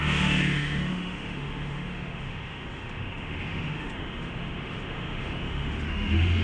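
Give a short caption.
Road traffic passing close by on a city street: cars and motorcycles going past one after another, their engine and tyre noise swelling and fading.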